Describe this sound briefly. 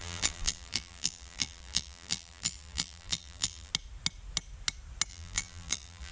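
Metal peg hammer driving a tent stake into stony ground.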